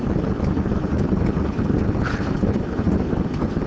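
Steady low background hum and hiss of the recording, with a few faint ticks.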